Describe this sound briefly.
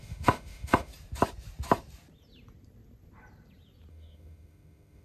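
Kitchen knife slicing cherry tomatoes on a wooden cutting board, the blade knocking on the board with each cut.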